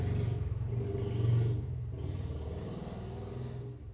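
Low rumble of a passing motor vehicle engine, loudest about one and a half seconds in and then fading away.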